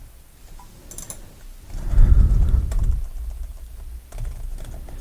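Typing on a computer keyboard: scattered keystrokes in short runs. A low muffled rumble lasting about a second comes about one and a half seconds in and is the loudest sound.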